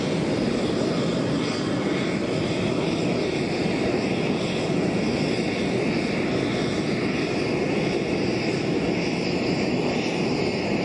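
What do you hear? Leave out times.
F-16AM fighter's Pratt & Whitney F100-220E turbofan running steadily on the ramp: a loud, even rushing noise with a faint high whine over it.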